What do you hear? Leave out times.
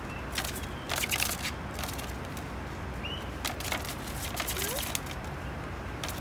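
Steady low rumble of city traffic, with short high bird chips several times.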